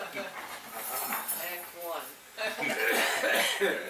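Indistinct voices of people in the room talking, loudest in the second half.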